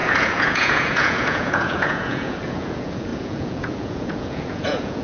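Celluloid table tennis ball bouncing, a few sharp separate ticks in the second half, after a loud hall noise that fades out about halfway through.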